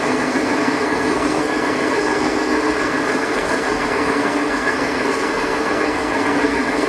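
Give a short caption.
Metal lathe running at steady speed with a 3-inch bar spinning in its chuck. It gives an even whine of motor and gears, with no change in speed.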